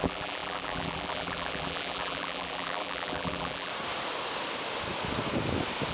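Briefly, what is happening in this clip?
Surf breaking and washing over sandstone rocks: a steady rush of sea noise, with wind gusting on the microphone in low thumps now and then.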